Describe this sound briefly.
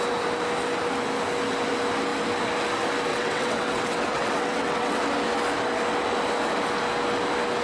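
Fiat ALn 663 diesel railcar running as it rolls slowly in to stop at the platform.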